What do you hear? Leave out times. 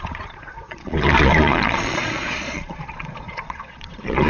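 Scuba diver breathing through a regulator underwater.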